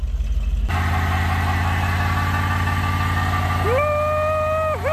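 Truck engine run up hard for a burnout: it steps up to high revs about a second in and holds there steadily. A clear wailing tone joins about four seconds in, breaks off for an instant, then slides downward.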